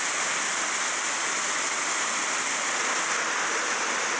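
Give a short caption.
Mountain stream rushing down small waterfalls and cascades over rock, a steady, loud rush of water.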